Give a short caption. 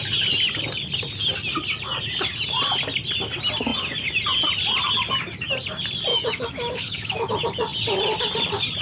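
A flock of young chickens peeping and cheeping in a dense, continuous chorus of short high calls while they peck at feed from a trough, with scattered light pecking taps.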